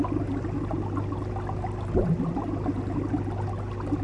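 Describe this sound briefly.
Fish tank bubbler: air bubbles rising and bursting in aquarium water in a continuous, steady burble over a low hum.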